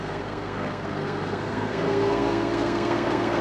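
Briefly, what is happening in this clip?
TYM compact tractor's diesel engine running steadily, its pitch dipping and rising again a few times.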